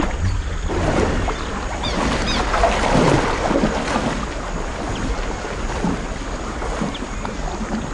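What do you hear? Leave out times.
Water sloshing and splashing as a mating pair of crocodiles moves in shallow water.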